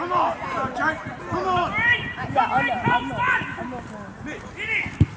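Men's voices calling and shouting during a football match, with a single sharp knock near the end.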